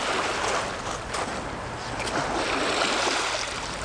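Sea surf washing onto the shore, a steady rush of breaking waves that rises and falls, with wind buffeting the microphone.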